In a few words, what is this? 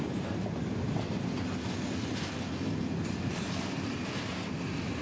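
freight train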